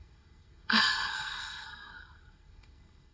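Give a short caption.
A woman's sigh.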